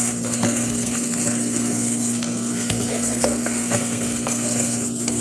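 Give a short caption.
Gloved hands squeezing juice out of cut citrus pulp into a glass bowl: soft, irregular squishing with small clicks, over a steady low hum.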